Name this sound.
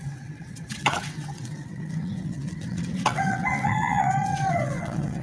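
rooster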